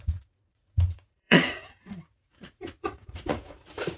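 A person coughs once, loudly, about one and a half seconds in, between soft low knocks and a run of short, faint breathy sounds.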